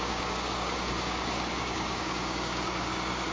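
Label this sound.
tractor engine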